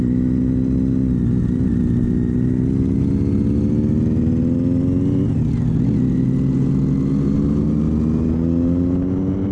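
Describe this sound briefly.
Triumph Street Triple's inline three-cylinder engine through a Leo Vince GP aftermarket exhaust, under way. The revs climb several times and drop back at each gear change.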